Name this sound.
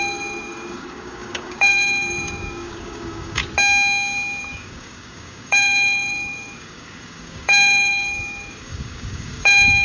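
crossing bell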